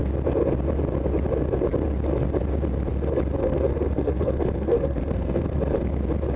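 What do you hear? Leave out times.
Steady low rumble of wind buffeting a bike-mounted camera's microphone, mixed with tyre and road noise, while riding in a pack of road-race cyclists.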